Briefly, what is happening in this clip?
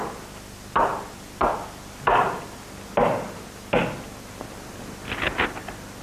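Wood being struck by a tool: six heavy blows at uneven intervals, each ringing briefly.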